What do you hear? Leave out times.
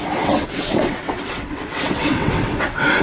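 A cloth wiping and rubbing along a ceiling lamp fitting, with a few light knocks and scrapes against it.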